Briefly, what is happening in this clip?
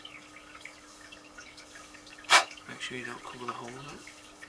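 Toothbrush scrubbing wet clay slip onto the scored edge of a leather-hard clay teapot body, a soft wet brushing and dabbing that prepares the joint for the spout.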